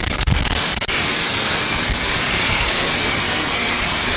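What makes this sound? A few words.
wind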